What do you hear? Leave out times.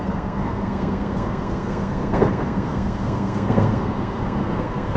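Running noise inside a JR West 321 series electric train car (Toshiba IGBT inverter drive): an even rumble of wheels on rail with a steady low hum that neither rises nor falls, and a few scattered sharp clicks.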